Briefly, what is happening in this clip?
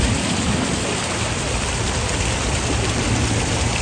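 Steady rushing, splashing water.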